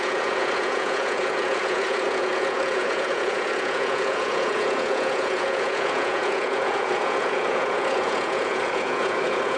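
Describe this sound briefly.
A few sharp knocks.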